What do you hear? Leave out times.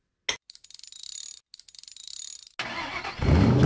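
Car engine start.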